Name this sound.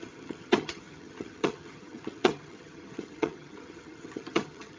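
clicks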